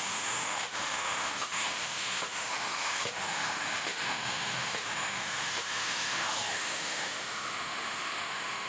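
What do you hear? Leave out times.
Gas cutting torch hissing steadily as its flame cuts into the steel shell of a motorcycle muffler, with scattered crackles of spattering molten metal.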